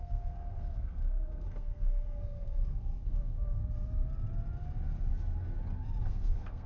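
Lada Kalina 2192 driving, heard from inside the cabin: a steady low engine and road rumble, with a thin gearbox whine that falls and rises with road speed. There are a few light ticks, but no sheet-metal rattle from under the car, which has just been repaired.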